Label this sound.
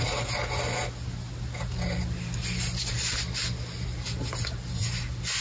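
pencil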